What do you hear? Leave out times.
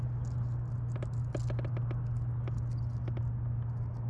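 Boat's electric trolling motor running with a steady low hum, with scattered light clicks and taps from handling the lure and the baitcasting reel during a cast.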